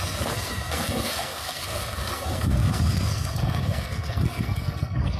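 Shallow river water sloshing and splashing as a person wades bent over, pushing through it with his hands; louder from about two and a half seconds in.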